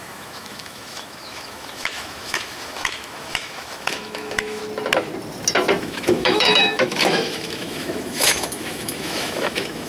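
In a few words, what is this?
camping gear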